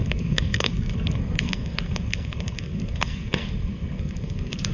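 Wood campfire crackling, with irregular sharp pops and snaps over a steady low rumble.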